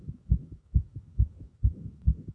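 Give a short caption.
Fast, strong heartbeat: regular low thumps repeating at a quick, even pace.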